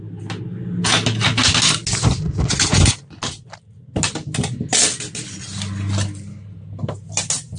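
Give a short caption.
Computer parts being handled on a table, with clicks and knocks.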